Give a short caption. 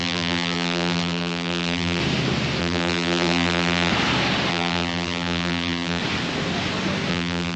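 Steady city street traffic noise on a wet, slushy road: an even hiss over a low rumble.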